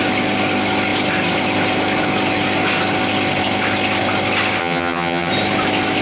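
Aquarium filter pump running with a steady hum, water trickling and splashing, and a few faint splashes or drips.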